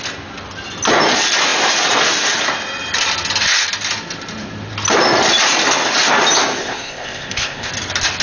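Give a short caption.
Semi-automatic crimped wire mesh weaving machine running in cycles.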